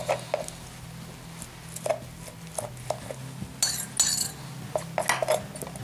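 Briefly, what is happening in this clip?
Kitchen utensils clinking and tapping against glass bowls and a glass baking dish while marinade is worked over a fish.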